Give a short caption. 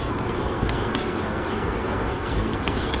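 Cotton ball rubbing wet Kiwi Parade Gloss polish into the toe of a black leather boot: a soft, steady scrubbing with faint scattered ticks.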